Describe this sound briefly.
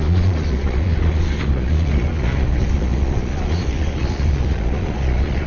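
Freight train of covered hopper cars rolling past: a steady rumble of wheels on rail.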